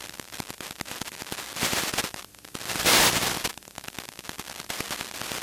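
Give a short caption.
Steady hiss and static from the RC crawler's onboard microphone, carried over its 5.8 GHz analog FPV transmitter, typical of a weak analog radio link.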